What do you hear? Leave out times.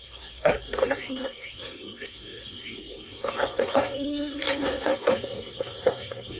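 Clicks and knocks of a plastic portable radio cabinet being handled, turned over and set down on a workbench, with a screwdriver working the screws on its back cover. A steady high-pitched tone runs underneath throughout.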